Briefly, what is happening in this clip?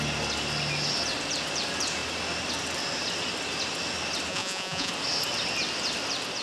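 Outdoor rural ambience.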